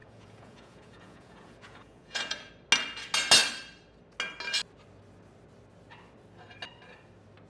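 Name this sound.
steel stock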